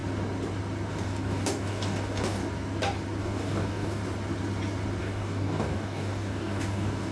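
Hot oil and pan drippings in a wok crackling faintly, with a few scattered pops, over a steady low hum.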